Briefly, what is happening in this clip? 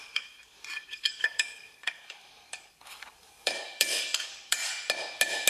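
Hammer blows on a screwdriver used as a drift, knocking the old wheel-bearing race out of a rear brake drum bit by bit. The metal strikes come in quick, irregular clusters with a ringing tone, and there are short pauses between the clusters.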